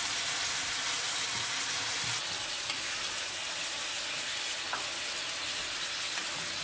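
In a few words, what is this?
frying pan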